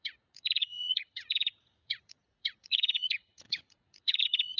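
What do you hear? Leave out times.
Prenjak songbirds calling in fast, busy strings of sharp, high chirps that come in clusters with short gaps: a prenjak lure-call recording of the excited, noisy kind ("prenjak ribut") used to draw wild prenjak in.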